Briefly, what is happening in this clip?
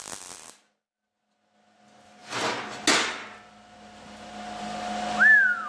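MIG welder (ESAB Rebel 215ic) running ER70S-6 wire on thin stainless exhaust tubing.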